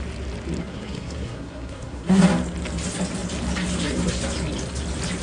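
A serving spoon scooping saucy stir-fried vegetables in a stainless steel electric skillet, with wet sliding and scraping sounds. There is a louder burst of scooping about two seconds in, over a steady low hum.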